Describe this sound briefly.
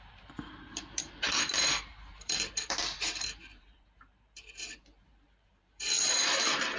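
Metal double-pointed knitting needles clicking and clinking against each other as a yarn needle picks stitches off them. The clicks come in bunches.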